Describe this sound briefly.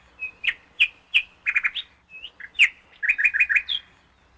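Songbirds singing: a fast high trill of about ten notes, repeated several times with a short whistled note between trills.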